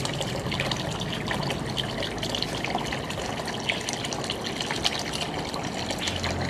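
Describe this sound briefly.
A small tabletop rock fountain running: a thin stream of water pours steadily from the top stone into its basin, a continuous splashing trickle.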